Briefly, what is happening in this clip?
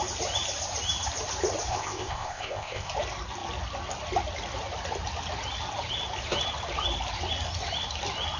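Stream water trickling and flowing.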